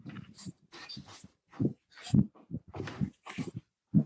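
Soft, irregular whimpering: a string of short breathy sounds, sniffs and gasps, some with a low voice in them.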